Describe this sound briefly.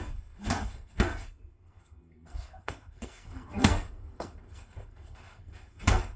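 Blows landing in hand-to-hand combat training.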